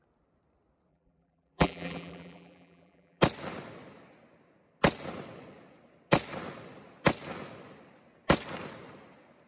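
Six gunshots fired singly at uneven spacing, roughly one every second or so, each followed by an echo that dies away over about a second.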